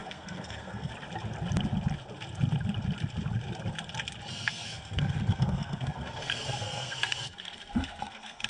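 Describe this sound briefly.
Scuba diver breathing through a regulator underwater.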